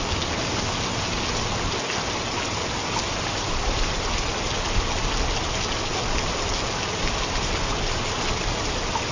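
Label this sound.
rain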